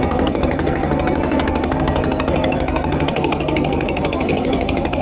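Boat engine running steadily with a rapid, even chugging of about ten beats a second.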